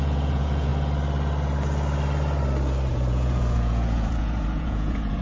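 Kubota MU5501 tractor's four-cylinder diesel engine running steadily as it hauls a fully loaded trailer of soil. The engine note drops in pitch about halfway through and gets a little quieter near the end.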